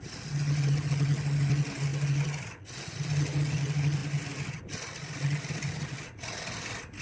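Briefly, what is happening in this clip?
Wood lathe running with a steady motor hum while a tool rubs against the spinning wood.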